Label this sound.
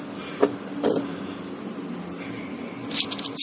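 phone housing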